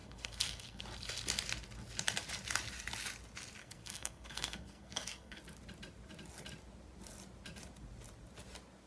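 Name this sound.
plastic wrap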